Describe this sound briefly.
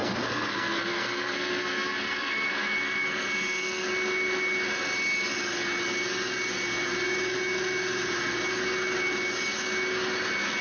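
Two-motor BlackBoxVac Hurricane vacuum hold-down pump running with a steady whine as it holds a plywood sheet down on the CNC table.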